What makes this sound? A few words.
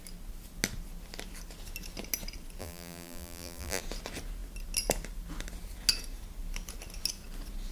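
lace bobbins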